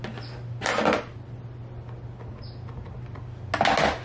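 Two short clusters of clacks and taps, about a second in and near the end, from inking a rubber stamp with an ink pad in a MISTI stamping tool.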